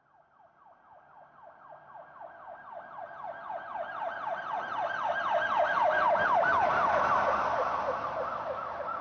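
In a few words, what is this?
police siren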